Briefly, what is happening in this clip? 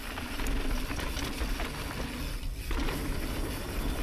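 Mountain bike riding down a rough dirt trail: a continuous rumble of tyres on the ground with many quick rattles and knocks from the bike over bumps, and wind on the action camera's microphone.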